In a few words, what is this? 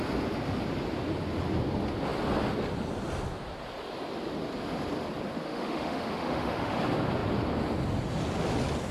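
ocean waves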